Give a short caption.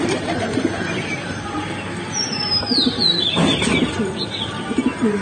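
A flock of domestic pigeons moving about, with repeated wing flaps and cooing.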